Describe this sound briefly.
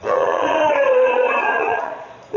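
Dog howling.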